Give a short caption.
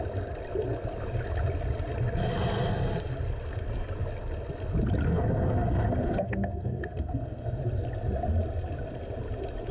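Scuba regulator breathing underwater: a short inhale hiss.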